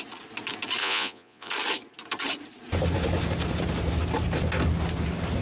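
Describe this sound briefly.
A wood lathe spins a Kaizuka juniper blank while a gouge cuts it, making a loud, steady rough cutting noise over the low motor hum.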